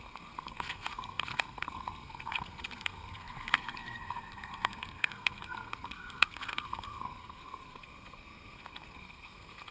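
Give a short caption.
Kite-mounted GoPro rig jostling in the wind.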